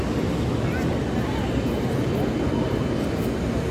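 Steady low rumble with faint distant voices of people in the background.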